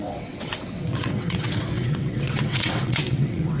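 Handling noise of metal chainsaw cylinders being picked up and handled on a workbench: a few sharp, irregular clicks and light knocks.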